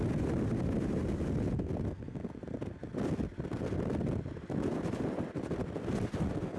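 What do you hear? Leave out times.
Wind buffeting the microphone over the road noise of a moving car: a dense, constantly fluttering rumble with no distinct events.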